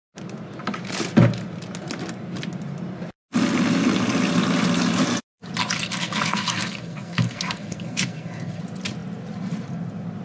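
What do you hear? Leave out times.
Enoki mushrooms being unpacked and rinsed: plastic packaging rustling and clicking as it is handled.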